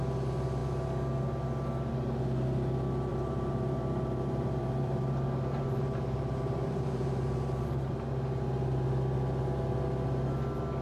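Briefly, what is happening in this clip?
Kubota KX057-4 mini excavator's diesel engine running steadily at working speed, with a few light knocks over it.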